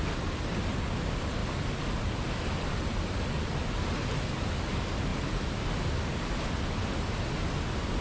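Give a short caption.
Steady rushing of a waterfall and whitewater rapids, an even full roar of falling and tumbling water without breaks.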